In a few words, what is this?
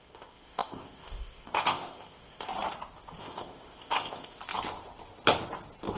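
footsteps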